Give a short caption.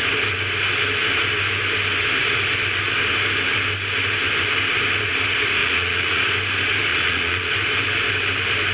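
Van's RV-9A in flight: the single piston engine and propeller run at a steady, unchanging drone, with a constant rush of airflow, heard from a camera mounted on the outside of the airframe.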